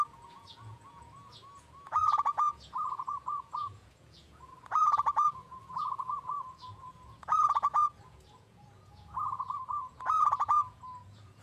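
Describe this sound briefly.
A local perkutut (zebra dove) singing over and over.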